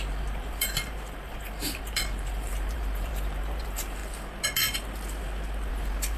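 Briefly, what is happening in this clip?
A metal spoon clinking against a ceramic soup bowl, about six short separate clinks.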